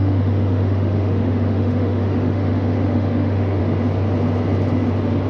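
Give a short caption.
Air-cooled chiller machinery running with a steady, low, droning hum.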